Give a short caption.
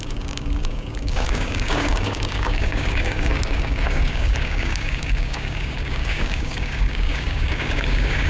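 Mountain bike riding along a dirt and gravel trail: the tyres crunch over the ground and the bike rattles and clicks over small bumps, under steady low wind rumble on the microphone.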